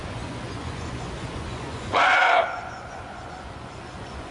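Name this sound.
muntjac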